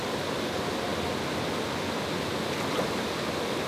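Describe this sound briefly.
Waterfall rushing steadily: a continuous, even wash of falling water.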